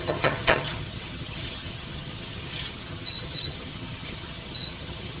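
Canon EF 75-300mm f/4-5.6 III USM zoom lens autofocusing on a camera. Its focus drive grates in a short rasping burst about half a second in, then the camera gives several short high focus-confirmation beeps. The gritty, irregular sound is metal catching inside the lens, a fault in its mechanism.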